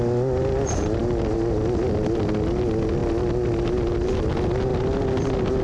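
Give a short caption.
Turbocharged off-road buggy engine running under way, its note wavering with the throttle.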